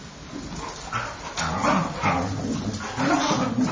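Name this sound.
dogs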